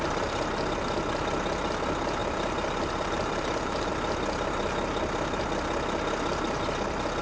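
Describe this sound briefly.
Detroit Diesel Series 60 inline-six diesel engine of an MCI D4500 coach running steadily, holding one unchanging note.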